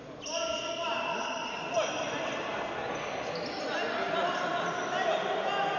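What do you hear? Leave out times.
Futsal being played in a sports hall: a ball being kicked and bouncing on the hard court, and players calling and shouting, all echoing in the large hall.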